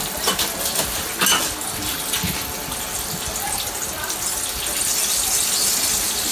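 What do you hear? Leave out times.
Turkey chops frying in oil in a pan, a steady sizzling hiss.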